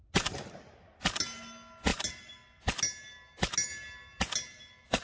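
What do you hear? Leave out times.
WBP Jack AK rifle in 7.62×39 firing subsonic rounds through a Wolverine PBS-1 suppressor.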